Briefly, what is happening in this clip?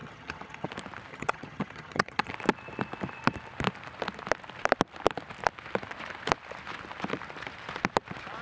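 Rain falling.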